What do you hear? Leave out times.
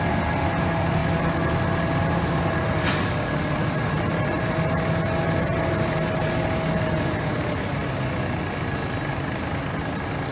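Heavy tractor-trailer truck's diesel engine running at low speed while pulling a heavily loaded low-bed trailer, with a whine that slowly wavers in pitch.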